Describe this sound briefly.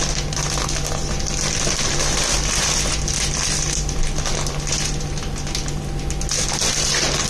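Plastic bread bags and paper bakery bags crinkling and rustling in irregular bursts as the packages are picked up and set down on a table.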